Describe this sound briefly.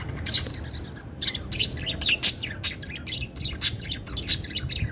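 Caged parakeets, budgerigars among them, chirping.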